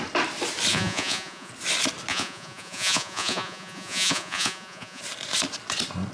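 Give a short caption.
Pokémon trading cards being flipped through one at a time, each card slid off the front of the stack and tucked behind with a sharp flick. About a dozen quick snaps and slides at uneven spacing.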